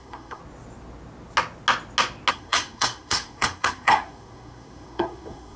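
A mallet striking the wooden handle of a carving chisel held on a workbench: about ten quick knocks at roughly three a second, the last one loudest, then a single knock about a second later.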